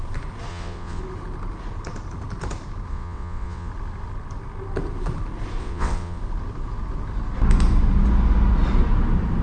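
Typing on a laptop keyboard: scattered key clicks, a few of them sharper around five to six seconds in. A louder low rumble comes in a bit over seven seconds in and stops near the end.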